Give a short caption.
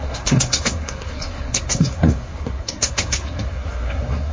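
A small puppy's claws clicking and tapping irregularly on a hardwood floor as it scampers about.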